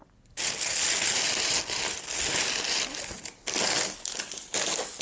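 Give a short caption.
A plastic snack bag of pretzels crinkling loudly as it is pulled out and handled.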